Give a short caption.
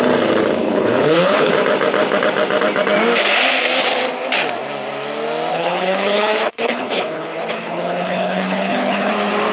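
Two drag-racing cars, a Nissan 1400 Champ bakkie and an Audi hatchback, launching side by side at full throttle, their engines climbing in pitch and dropping back at several gear changes as they accelerate away down the strip.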